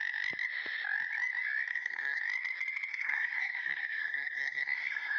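A chorus of frogs croaking, a dense, steady trilling without a break.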